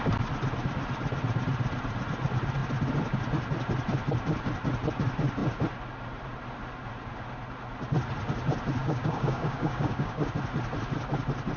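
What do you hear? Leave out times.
Car driving on a highway in heavy rain, heard from inside the cabin through a dashcam: steady road and engine noise with many short ticks of raindrops hitting the windshield.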